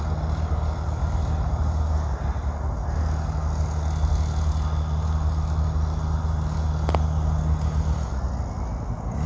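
Engine of a 50cc XTM Pro Rider mini dirt bike running with a steady low hum that dips briefly twice, with insects chirping.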